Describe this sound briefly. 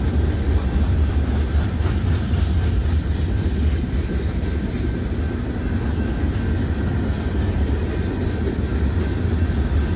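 Union Pacific mixed freight train's cars rolling past at close range: a steady heavy low rumble with wheels clicking over the rail joints. A faint thin high whine runs under it.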